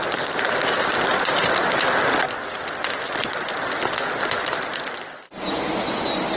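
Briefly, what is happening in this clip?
Small wood campfire crackling, with irregular sharp pops over a steady hiss.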